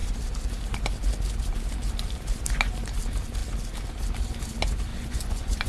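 A spoon mixing bibimbap, rice with tuna, flying fish roe and chopped vegetables in gochujang, in a stainless steel bowl: a continuous wet, mushy stirring and scraping noise with a low rumble. It is broken by a few sharp clinks of the spoon against the metal bowl, the loudest about two and a half seconds in.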